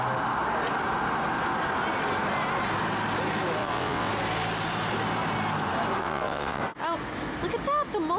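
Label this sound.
road traffic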